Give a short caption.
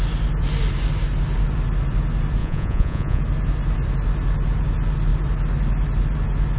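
Semi-truck's engine running with a steady low rumble as the truck is driven slowly.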